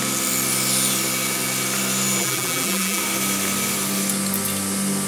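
Table saw running and ripping a walnut board along the fence: a steady motor hum with the even hiss of the blade cutting wood.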